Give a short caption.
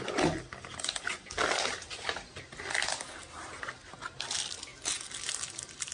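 Plastic bags and cardboard being handled while a box is unpacked.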